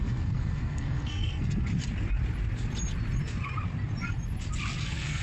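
Fish pieces sizzling in hot cooking oil in a wok over a wood fire; the sizzle swells into a dense hiss about four and a half seconds in as fresh pieces go into the oil. A steady low rumble runs underneath.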